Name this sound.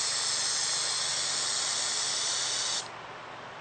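spray can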